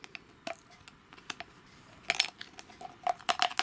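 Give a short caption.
Diamond-painting drills (tiny resin rhinestones) clicking as they are tipped from a plastic drill tray into a glass jar, with the tray's edge ticking on the glass rim.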